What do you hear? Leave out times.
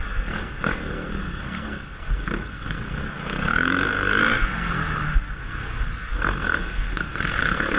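Motocross dirt bike engine under race riding, heard from the rider's helmet camera. It revs up and drops back over and over as the rider shifts and throttles through the track.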